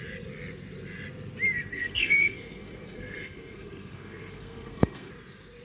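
Small songbirds singing in short, warbling chirpy phrases, a burst about one and a half seconds in and another near the end, over a steady low background rumble. A single sharp click sounds about four and a half seconds in.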